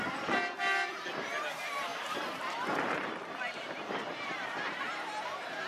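A semi truck's horn gives one short blast about half a second in, over the chatter of a crowd of spectators.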